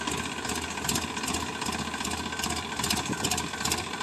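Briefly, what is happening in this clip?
Diesel engine of a Massey Ferguson tractor carrying a Satnam 650 mini combine harvester, running at low speed with a regular clatter.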